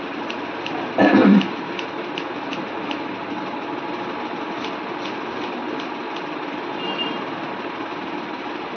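Hair-cutting scissors snipping through long hair: crisp snips about three a second, in two short runs, over a steady background hum. A short loud burst about a second in is the loudest sound.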